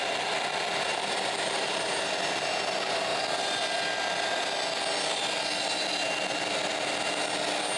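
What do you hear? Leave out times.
CNC router spindle milling MDF: a steady machine noise with several thin, constant whining tones running through, unbroken.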